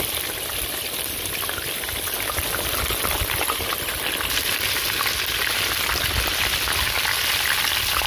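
Flour-coated boneless fish pieces deep-frying in hot oil in a clay pot: a steady, dense sizzle and crackle that turns a little brighter and louder about halfway through.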